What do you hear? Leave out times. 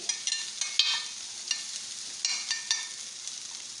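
Machaca (shredded dried beef) with chopped bell pepper sizzling in oil in a stainless-steel skillet.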